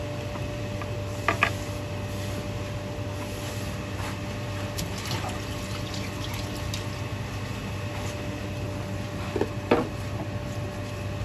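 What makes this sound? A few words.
water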